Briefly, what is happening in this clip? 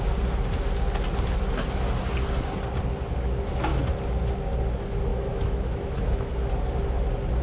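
A sportfishing boat's engines running under way with a steady low drone.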